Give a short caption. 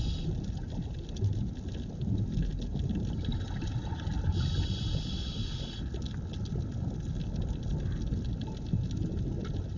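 Underwater ambience.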